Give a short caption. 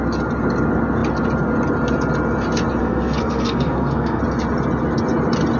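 Jet airliner cabin noise in cruise flight: a loud, steady roar of engines and airflow with a constant low hum.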